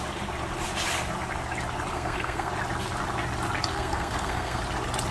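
A pot of curry with potatoes simmering faintly, a soft bubbling crackle, over a low steady hum.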